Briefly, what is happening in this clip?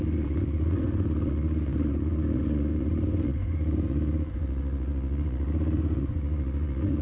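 KTM 990 Adventure R's V-twin engine with an Akrapovič exhaust, ridden off-road.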